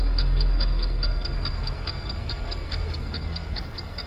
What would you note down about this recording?
Shop of watches, urban traffic.